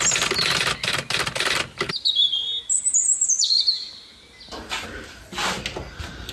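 A quick run of sharp clicks and taps, then high chirping calls that glide up and down, like a small bird, for about two seconds, then more scattered clicks.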